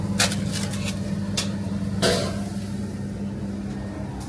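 A few short, sharp clicks and clinks, the loudest about two seconds in with a brief ring, over a steady low machine hum.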